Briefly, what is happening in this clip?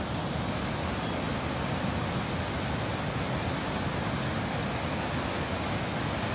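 Muddy, sediment-laden river in flood rushing through large standing waves.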